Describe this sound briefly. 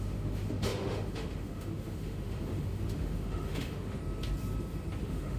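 Steady low rumble inside an airliner's passenger cabin, with scattered light clicks and knocks on top.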